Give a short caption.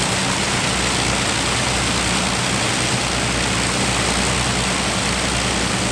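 Avro Lancaster bomber's four Rolls-Royce Merlin V12 piston engines running steadily on the ground with propellers turning, a loud, even, low drone.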